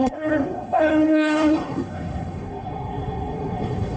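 Train horn: a brief note near the start, then a steady blast of about a second, with train running noise underneath.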